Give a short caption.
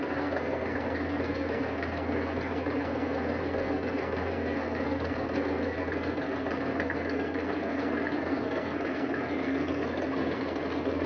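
Gaulin M3 high-pressure homogenizer running steadily after a repair: its plunger pump and drive make a loud, even mechanical drone with a low hum underneath.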